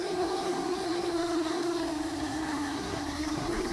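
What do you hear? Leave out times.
Multirotor drone's electric motors and propellers whining steadily, recorded by a camera mounted on the aircraft.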